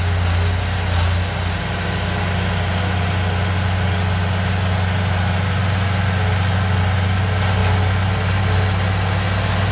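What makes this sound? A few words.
diesel engine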